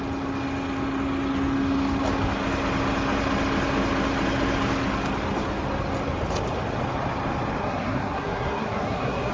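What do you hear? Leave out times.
Diesel engine of a DAF CF 460 tractor unit idling steadily, a constant low hum with a mechanical rattle.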